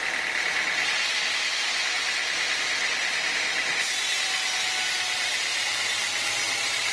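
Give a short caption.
Sawmill band saw running steadily with a high whine.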